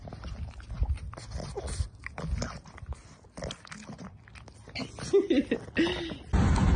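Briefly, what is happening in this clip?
Dogs licking ice cream: scattered wet smacks and lip clicks.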